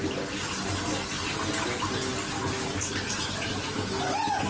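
An Asian small-clawed otter's call: one high squeak that rises and falls, about four seconds in.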